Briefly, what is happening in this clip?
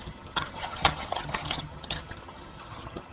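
Trading card packs and cards being handled.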